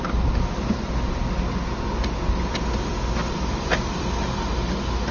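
A few faint sharp clicks as the step drawer's side clips are pressed into place by hand, over a steady low outdoor rumble.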